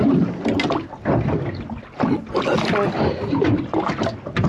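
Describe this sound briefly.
Water slapping and lapping against the side of a small aluminium boat's hull, with scattered knocks and handling noises against the boat.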